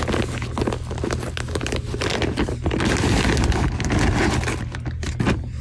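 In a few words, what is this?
plastic bag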